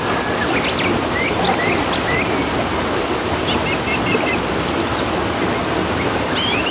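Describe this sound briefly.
River water rushing steadily, with birds chirping over it: many short chirps and a few brief whistled notes.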